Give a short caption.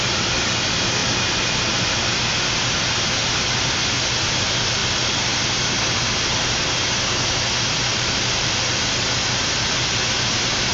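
Plasma cutting torch on a motorised orbital pipe-cutting carriage, cutting through a 10-inch steel pipe: a loud, steady hiss with a low hum underneath.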